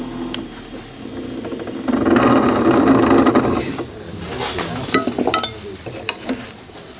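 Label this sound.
wood lathe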